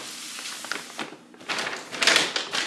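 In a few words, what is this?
paper bag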